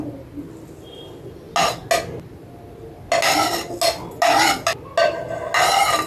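A metal spoon scraping chopped herbs and green chillies off a plate into a glass bowl, in a series of short scrapes and knocks starting about one and a half seconds in.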